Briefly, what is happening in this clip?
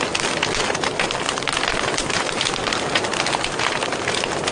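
Wood fire of burning logs crackling, with irregular sharp pops and snaps over a soft hiss.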